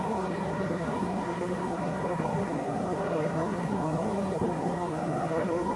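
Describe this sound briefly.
Steady drone of jet engines and rushing air in flight, heard from aboard an aircraft, with a steady whine on top.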